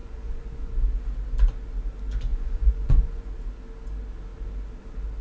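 Three faint clicks of computer input, a little under a second apart around the middle, over a faint steady hum.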